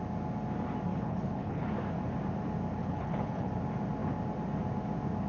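A steady machine hum with a few held tones, under faint rustling of a heavy canvas simulated spacesuit as it is stepped into and pulled up.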